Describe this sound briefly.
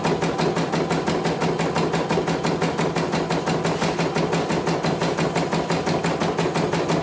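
CNY E900 computerized embroidery machine stitching out a test design, its needle going in a fast, steady rhythm of strokes without stopping.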